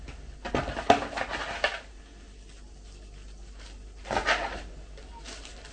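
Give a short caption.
A cardboard box and paper packaging being handled, rustling and scraping in three short bursts.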